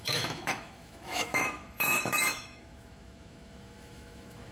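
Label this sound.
hand tools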